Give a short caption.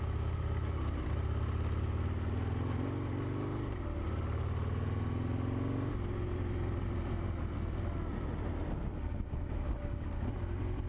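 Harley-Davidson Sportster-based V-twin engine of a dual-sport motorcycle under way on a dirt trail, its pitch rising and falling repeatedly as the throttle is opened and closed.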